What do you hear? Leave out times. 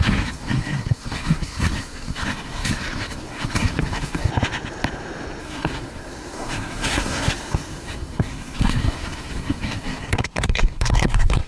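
Wind buffeting and shirt fabric rubbing over a body-worn action camera's microphone, with irregular knocks and rustles, over waves washing up the beach.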